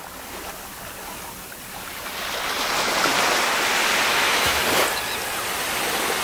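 Small waves lapping and washing up a sandy beach, fading in at the start and swelling about halfway through. A short, high chirp sounds near the end.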